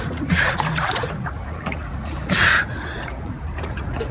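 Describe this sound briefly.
Water splashing and trickling against a boat's hull as a young elephant seal moves alongside.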